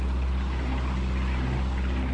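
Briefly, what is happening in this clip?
Boat engine running steadily at cruising speed, a constant low hum, with water rushing and splashing in the wake.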